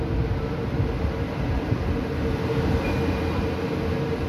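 Faber Bolt 90 cm kitchen chimney (range hood) blower running steadily after being switched on: rushing air with a steady hum.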